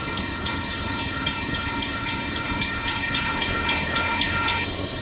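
Mechanical grade-crossing bell, a second-generation WCH bell on an old WABCO signal, ringing with rapid strokes about five times a second; it stops a little before the end. Under it is the steady low rumble of freight cars rolling past on the rails.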